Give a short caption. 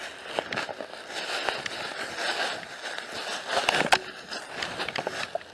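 Footsteps crunching through dry leaf litter and twigs on a woodland slope.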